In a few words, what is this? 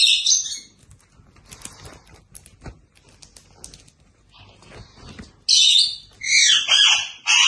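lovebird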